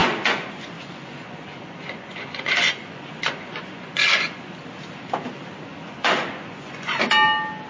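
Metal clanks and knocks as a brake drum and its mounting hardware are taken off a brake lathe's arbor. There are about eight separate knocks, loudest near the start and again later on, and the last one rings briefly like struck metal.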